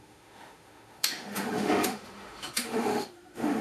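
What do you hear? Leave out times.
Cosmic 60R cable jacket stripper running a strip cycle.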